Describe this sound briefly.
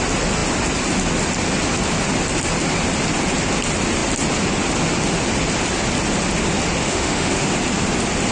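Steady rain falling, an even hiss with a few faint ticks.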